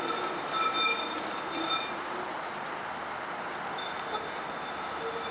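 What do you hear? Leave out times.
Steel wheels of a CLRV streetcar squealing on a tight curve of loop track: a shrill squeal in several steady tones.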